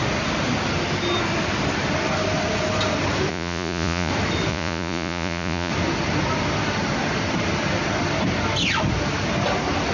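Steady running noise of a guillotine paper-cutting line, with a short swish falling in pitch and a couple of clicks near the end as a stack of paper is worked on the metal cutter table.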